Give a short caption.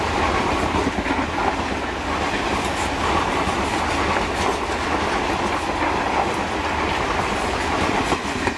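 EMD WDP4 diesel locomotive passing close by at speed.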